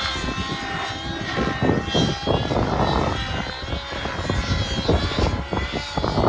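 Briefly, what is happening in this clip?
Radio-controlled helicopter flying aerobatics. The pitch of its motor and rotor rises and falls continually.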